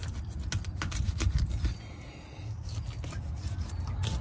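Long fillet knife cutting down along a catfish's rib cage, a run of sharp clicks and ticks as the blade passes over the rib bones, thickest in the first two seconds and fainter after.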